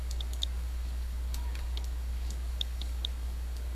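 Computer mouse buttons clicking about eight times at an irregular pace, short sharp clicks, over a steady low hum.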